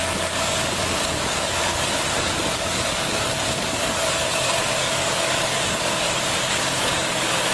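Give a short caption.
Case CVX tractors and a Grimme potato harvester working together: tractor engines running steadily under load while the harvester's machinery runs.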